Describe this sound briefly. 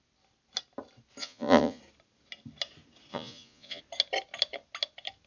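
Hand pump oil can being worked in short strokes, clicking and squirting oil down the spark-plug holes into the cylinders to lubricate pistons and rings before a long-dormant engine is first turned over.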